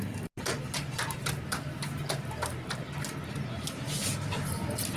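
Hands slapping a ball of roti dough flat between the palms to shape tandoori roti: a quick run of slaps about three a second in the first couple of seconds, the first one the loudest, then softer, sparser pats.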